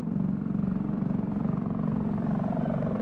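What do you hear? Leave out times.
Heavy diesel tractor-trailer running past.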